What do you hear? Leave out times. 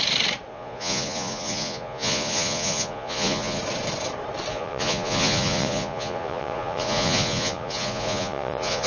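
Turning tool cutting into a spinning redwood blank on a wood lathe: a harsh scraping hiss of wood being cut, over the steady hum of the running lathe.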